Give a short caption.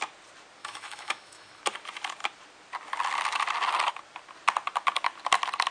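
Keystrokes on an AKKO 3084 mechanical keyboard with Cherry MX Brown Silent switches: fast runs of typing clicks with short pauses between them.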